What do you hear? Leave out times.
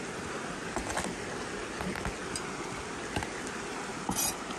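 Chef's knife cutting garlic cloves on a wooden cutting board: a few single cuts early.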